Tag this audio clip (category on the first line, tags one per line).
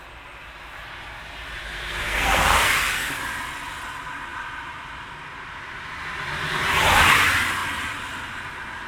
Soundscapes > Urban
cars
field-recording
passing
road
street
town
traffic
UK